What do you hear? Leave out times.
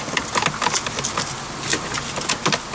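Irregular sharp clicks and light knocks of a screwdriver and plastic steering-column trim as the cover fasteners are put in.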